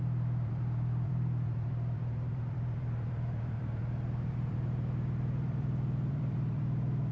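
Audi S4 B5's 2.7-litre twin-turbo V6 idling steadily, with a ridiculously loud exhaust. Some lifter noise is present, which the owner expects to go away once the engine is driven under load.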